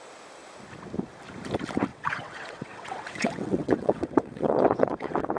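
A faint steady river hiss, then from about half a second in, sea kayak paddle strokes splashing and dripping irregularly, with wind buffeting the microphone.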